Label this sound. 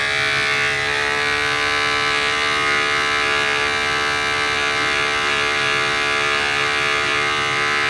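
hair clippers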